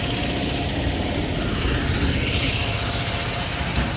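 Road traffic noise: a steady rumble with a vehicle passing by, its hiss swelling and fading about halfway through.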